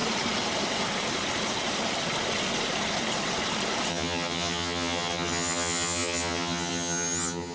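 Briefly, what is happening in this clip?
Steady rush of a running stream.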